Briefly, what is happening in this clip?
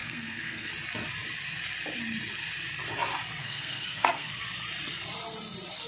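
Raw chicken pieces sizzling in hot oil with fried onions and masala in a frying pan, a steady hiss.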